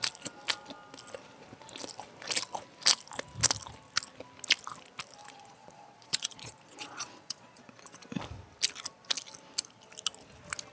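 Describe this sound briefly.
A person chewing food close to a handheld microphone, with many sharp, irregular crunches and clicks.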